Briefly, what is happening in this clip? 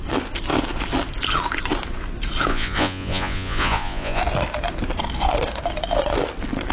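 A person biting and chewing a crunchy pineapple-shaped snack: many quick crunches in close succession, with mouth sounds between them.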